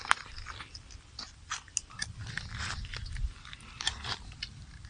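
Snail shells clicking and cracking as they are handled, piled and knocked together: irregular sharp little clicks, a few a second, with a low rumble in the middle.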